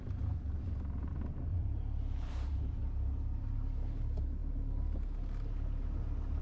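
Fishing boat's motor running steadily underway, a low rumble mixed with wind and water noise, with a brief rush of hiss about two and a half seconds in.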